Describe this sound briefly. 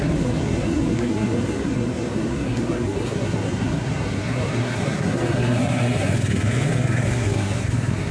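Road traffic.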